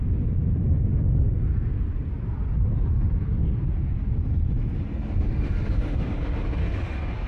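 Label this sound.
street ambience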